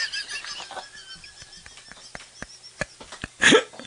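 High-pitched, squeaky wheezing laughter, a quick run of short pulses that fades away in the first second, then a short loud burst of laughter near the end.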